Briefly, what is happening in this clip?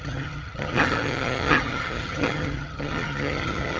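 Off-road rally motorcycle's engine revving up and down as it rides over rough, rocky ground, with a few sharp knocks from the bike hitting bumps.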